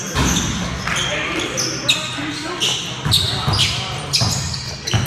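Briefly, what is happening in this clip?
Basketball game on an indoor gym court: the ball bouncing on the floor in repeated sharp knocks, mixed with players' and onlookers' voices calling out, echoing in the large hall.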